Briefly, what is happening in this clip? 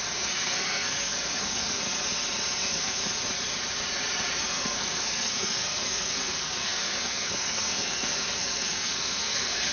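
Ultra-high-pressure water jet carrying copper slag abrasive, blasting steel, heard as a loud, unbroken hiss.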